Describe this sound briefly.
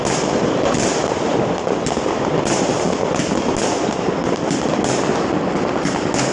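Fireworks going off in rapid succession: a dense, continuous crackle of many small bangs and pops.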